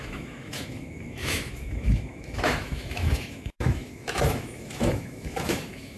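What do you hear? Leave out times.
Scattered soft knocks and rustling from a handheld camera being carried in the dark.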